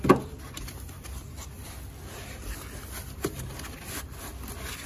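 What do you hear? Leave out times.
Hands handling a foam packing insert in a cardboard box: foam rubbing and scraping against cardboard.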